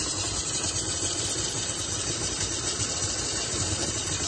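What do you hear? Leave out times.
Hot-air blower running steadily, its fan and rushing airflow aimed into a refrigerator's freezer to melt the ice blocking the evaporator coil.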